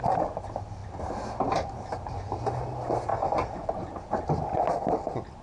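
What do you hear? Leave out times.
Cardboard guitar boxes being shoved, slid and stacked inside a metal cargo van: a run of irregular knocks, bumps and scrapes.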